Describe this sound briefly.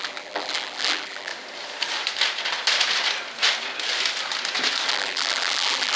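Brown masking paper rustling and crinkling in irregular bursts as sheets are handled and laid in place to mask off an area for spray painting.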